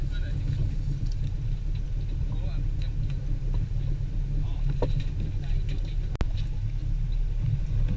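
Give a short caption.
Steady low rumble of wind buffeting the camera microphone on an open boat at sea, with faint voices and small clicks of fishing tackle over it.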